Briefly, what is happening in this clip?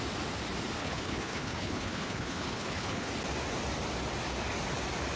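Mountain stream rushing over rocky cascades.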